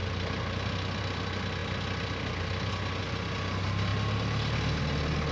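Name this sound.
tractor engine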